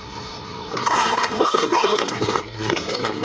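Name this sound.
clinking objects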